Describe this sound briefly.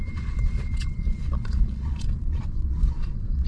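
Someone eating fried crab fries: chewing with small crunches and fork clicks and scrapes, over a steady low rumble.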